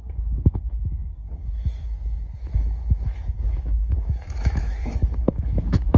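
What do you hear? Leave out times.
Handling noise from a handheld phone being moved around: irregular soft knocks and rustles over a steady low hum.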